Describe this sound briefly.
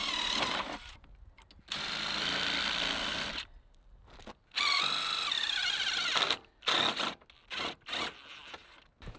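Power drill drilling out the rivets that hold the spring assembly in an RV awning roller tube.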